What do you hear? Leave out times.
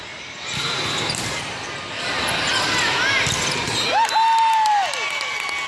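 Busy, echoing hall ambience of indoor volleyball: babble of spectators and players, with volleyballs being struck and bouncing on the court. Two loud shouted calls from players come late on.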